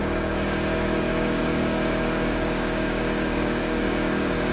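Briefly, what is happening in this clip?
Two WEN 2000-watt four-stroke inverter generators running side by side.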